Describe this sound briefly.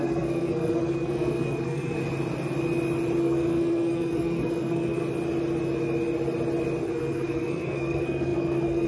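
Cable car station drive machinery running: a steady loud hum with a thin high whine over it, as the gondolas move slowly through the boarding station.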